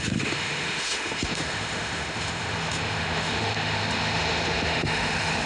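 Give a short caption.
Handling noise from paramotor harness gear held against the microphone: scattered sharp knocks and clicks.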